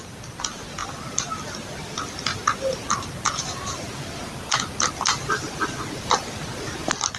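Pen writing on a notebook page: scattered short scratches and taps of the tip on the paper, with a few sharper clicks about four and a half seconds in and near the end.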